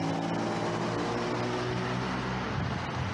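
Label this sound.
car engine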